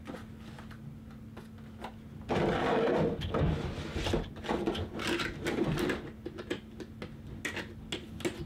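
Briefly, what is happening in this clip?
Plastic and cardboard packaging of a boxed Funko Pop figure being handled and opened.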